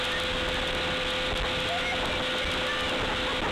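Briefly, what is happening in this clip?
Evinrude 70 hp outboard motor running at steady towing speed, a steady whine under a loud, constant rush of wind and churning water from the wake.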